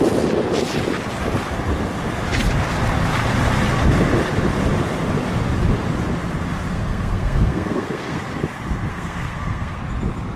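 A 2012 Pierce Velocity fire engine's diesel engine rumbles as the truck pulls away, slowly fading, with wind buffeting the microphone.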